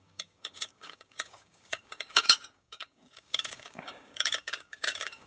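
Large twist drill bit turned by hand against the edge of a drilled hole in a sheet-steel bracket, deburring it: irregular metallic scrapes and clicks, the loudest a little under two and a half seconds in.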